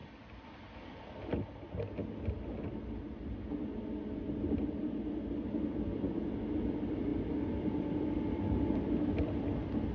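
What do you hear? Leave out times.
Hanshin electric commuter train running, heard from inside the carriage: a steady rumble of wheels on the rails with a low hum.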